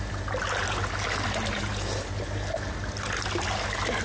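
Water trickling and splashing in irregular spurts, three or so in a row, over a steady low hum.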